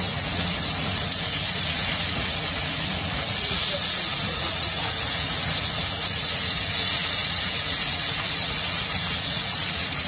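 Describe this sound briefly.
Beef steaks sizzling in a hot grill pan as they sear, a steady loud hiss.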